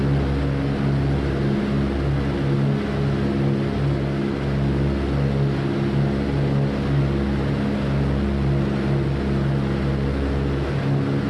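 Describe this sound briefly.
Boeing B-17's Wright Cyclone nine-cylinder radial engines running steadily at low power while the bomber taxis, heard from inside the fuselage.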